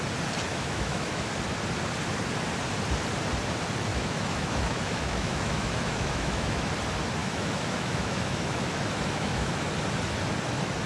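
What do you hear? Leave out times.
Steady rushing roar of river water pouring over a dam spillway and churning into whitewater below.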